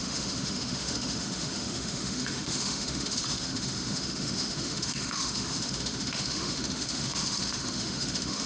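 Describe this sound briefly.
A steady hissing rumble from the pot of pork-bone soup boiling on the gas stove. A few light clicks and knocks come through as the plastic ladle stirs against the stainless steel pot.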